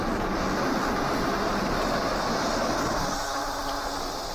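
Wind rumble and riding noise on a bike-mounted action camera while an e-bike is ridden. The low rumble drops away about three seconds in, as the bike eases off.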